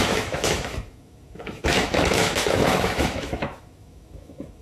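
Paper flour bag rustling and a measuring cup scraping through flour as it scoops, in two stretches of rustling: a short one at the start and a longer one from about two seconds in.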